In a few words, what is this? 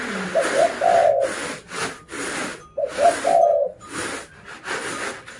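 dove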